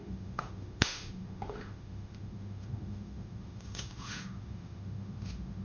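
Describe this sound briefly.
Wire whisk beating milk into an egg, sugar and oil batter in a glass mixing bowl.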